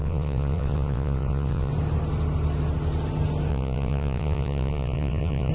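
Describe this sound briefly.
An engine running steadily, a low unchanging hum.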